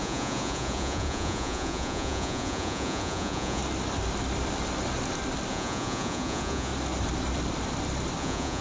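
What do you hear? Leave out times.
Heavy rain pelting a parked car and the pavement, a dense, steady hiss.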